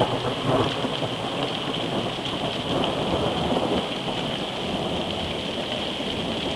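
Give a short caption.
Steady rain falling in a thunderstorm: a dense crackle of small drop hits over an even hiss.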